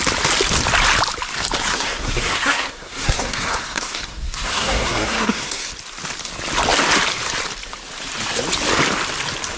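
Dry reeds rustling and crackling, with water sloshing, as someone wades and pushes a hand through a matted reed bed. The noise comes in repeated swells a second or so long.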